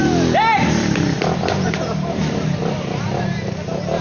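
Dirt bike engine running steadily at low revs, with a person's shouts in the first second and a few sharp clicks between one and two seconds in.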